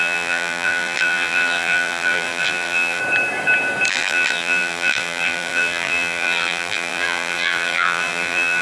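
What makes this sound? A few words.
crossing bell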